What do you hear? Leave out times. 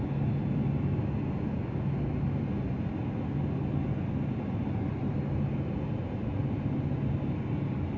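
Cabin noise inside a Boeing 767-300 on final approach: the steady roar of the engines and the air rushing past the fuselage.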